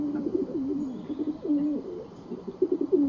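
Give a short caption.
Wood pigeons cooing in repeated low, soft phrases, with faint chirps of small birds behind.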